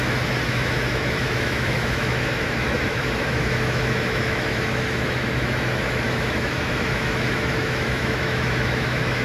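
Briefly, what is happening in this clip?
A steady low mechanical hum over an even rushing noise, unchanging.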